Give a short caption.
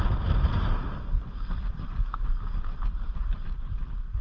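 Mountain bike rolling over a dirt and rock trail: wind buffeting the microphone over a steady tyre rumble, with many small rattles and clicks from the bike.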